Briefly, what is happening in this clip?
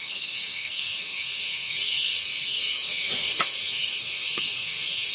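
Steady high-pitched chorus of forest insects.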